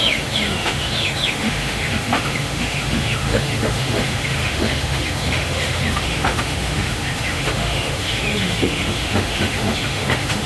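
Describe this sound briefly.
Chicks peeping nonstop.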